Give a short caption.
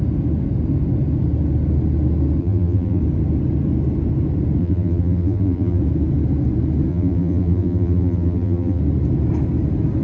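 Cabin noise of a Boeing 737-800 climbing after takeoff: a steady, loud rumble of its CFM56-7B turbofan engines and rushing air, heard from a window seat over the wing.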